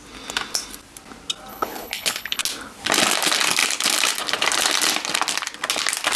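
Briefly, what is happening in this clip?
Plastic snack packets crinkling in three long bursts as they are folded over and fastened with a 3D-printed bag clip, with scattered sharp clicks between the bursts.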